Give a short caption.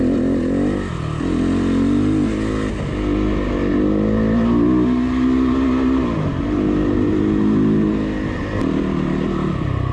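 Dirt bike engine running under way on a rough dirt trail, its revs rising and falling over and over as the throttle opens and closes.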